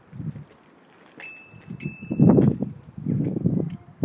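A child's bicycle bell rung twice, about half a second apart, each ding ringing briefly. Louder low rumbling noise comes and goes around the rings.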